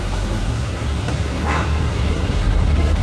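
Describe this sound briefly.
Steady rumble of road traffic, with a few brief high-pitched tones and occasional sharp clicks.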